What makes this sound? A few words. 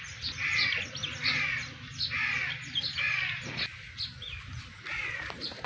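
crow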